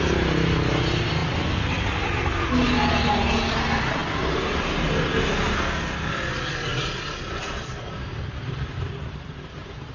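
Street traffic: a motor vehicle's engine passes close by, falling in pitch as it goes, and the traffic noise fades over the last few seconds.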